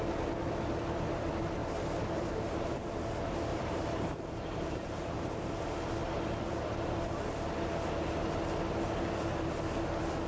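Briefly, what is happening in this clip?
A boat's engine running steadily while underway.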